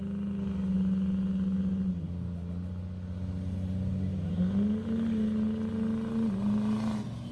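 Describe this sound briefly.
Turbodiesel pickup truck engines running steadily at the drag strip start line.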